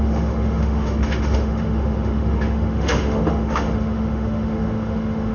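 Small clicks and rattles of hands working the plastic wiring plugs on the golf cart's drive motor from underneath, with two sharper clicks a little past the middle, over a steady low hum.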